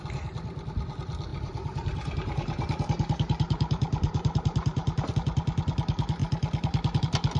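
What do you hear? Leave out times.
A 1972 Honda CT70's small single-cylinder four-stroke engine idling with a steady, even beat.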